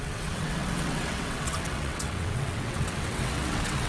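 Steady street traffic rumble from passing vehicles, with a few light clicks about one to two seconds in.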